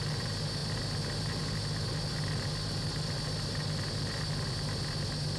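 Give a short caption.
Microlight aircraft's engine and propeller running steadily and loudly at an unchanging pitch, with a constant high whine over a rushing noise.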